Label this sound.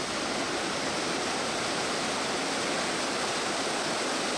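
water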